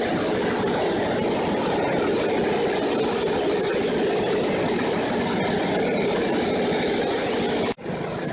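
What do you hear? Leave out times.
Coffee bean sieving machine running: its motor and shaking sieve screens going steadily, with green coffee beans rattling over the mesh and pouring into sacks.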